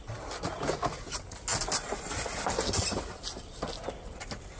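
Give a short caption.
Pop-up camper's roll-out awning being pulled open by hand.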